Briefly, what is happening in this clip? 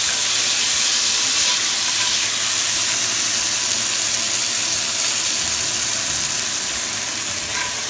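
Green beans, cherry tomatoes and sliced garlic sizzling in a hot cast-iron skillet, stirred with a wooden spoon that scrapes and taps the pan now and then.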